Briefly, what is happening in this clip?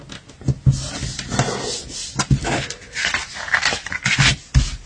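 Card stock and patterned paper being handled.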